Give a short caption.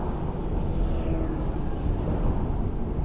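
Car driving through city traffic: a steady low rumble of road and engine noise.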